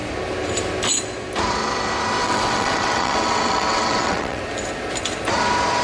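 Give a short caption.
Large LZMT CW6280D lathe running with a big steel tube turning in its steady rest.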